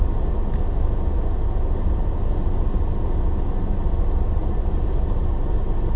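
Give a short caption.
Steady low rumble of a car idling, heard from inside its cabin while it stands in stopped traffic.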